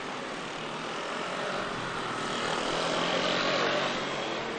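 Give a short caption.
A motor vehicle passing by.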